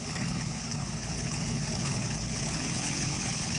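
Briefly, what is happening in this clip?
Eight-cylinder motorcycle engine idling steadily, with a deep low rumble.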